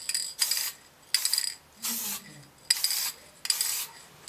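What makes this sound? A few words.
spray can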